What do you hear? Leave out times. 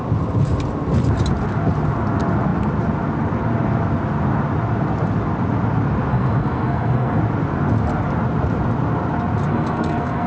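Steady road and engine noise heard from inside a car's cabin at highway speed, a low rumble with tyre hiss.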